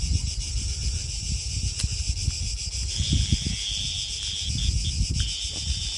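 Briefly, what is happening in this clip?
Cicadas singing, a shrill steady buzz with a fast even pulse.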